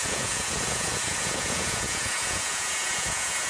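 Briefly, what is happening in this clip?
CNC plasma cutting torch cutting steel plate: the plasma arc gives a loud, steady hiss.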